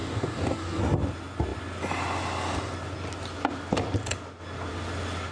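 Metal clinks and knocks as the ProGator transmission case and gear cluster are moved and handled on a wooden workbench: about half a dozen separate sharp contacts over a steady low hum.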